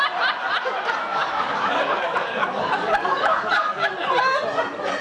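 Audience laughing at a joke, many voices at once.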